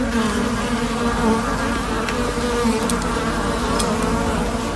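Honey bees buzzing: a steady, slightly wavering hum of many bees, with a single sharp click at the very start.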